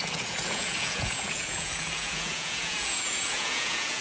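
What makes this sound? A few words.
drain cleaning machine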